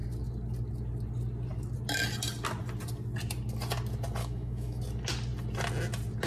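A measuring spoon scooping dried basil from its container and knocking against the container and bowl. There are light clicks and a short scrape about one and a half seconds in, and a sharper click near the end, over a steady low hum.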